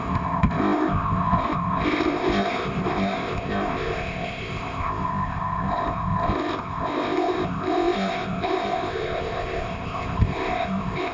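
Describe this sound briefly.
Race car engine revving up and down hard.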